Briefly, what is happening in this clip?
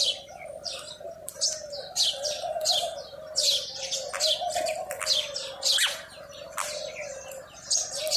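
Several house sparrows chirping constantly in quick, overlapping chirps.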